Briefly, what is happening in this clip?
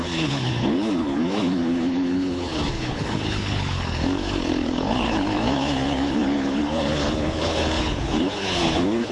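Off-road motocross bike engine heard close up from the rider's onboard camera, revving hard and easing off again and again as it accelerates and slows.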